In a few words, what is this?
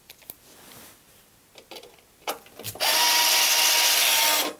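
electric screwdriver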